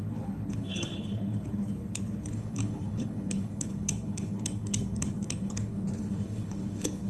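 Screwdriver driving the brass fixing screw of a basin mixer tap: a run of small, irregular metallic clicks and scrapes as the tip turns in the screw, with a brief squeak about a second in. A steady low hum runs underneath.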